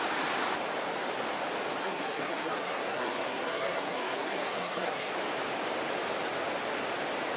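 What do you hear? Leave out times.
Steady rushing of running water, with no rhythm or separate events.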